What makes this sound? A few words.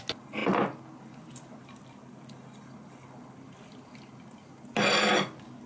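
microwave, dishes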